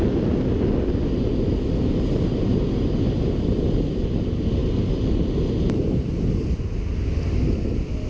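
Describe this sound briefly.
Speed boat under way at speed: its engine and hull noise on the water are mixed with heavy wind buffeting on the microphone, in a steady low rush.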